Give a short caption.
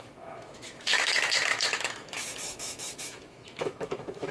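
Two bursts of rough hissing and rubbing noise from spray-paint work on a board.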